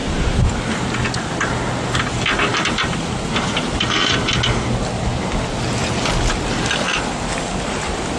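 Light metallic clicks and rattles from a metal tree stand being handled against a tree trunk, in small clusters, with a louder rustle of dry leaves about four seconds in.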